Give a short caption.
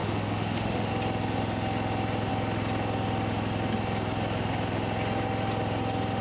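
Engine of a Smithco riding bunker rake running steadily as the machine rakes a sand bunker, a constant low hum with a steady higher tone over it.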